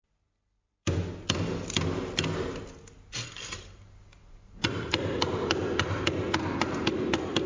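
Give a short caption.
Close-up crunching of frosty, snow-like ice being bitten and chewed, full of crisp cracks.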